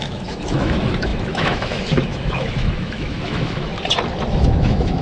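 Wind buffeting the microphone and water slapping against a small fishing boat's hull, with a few light knocks of gear being handled on deck.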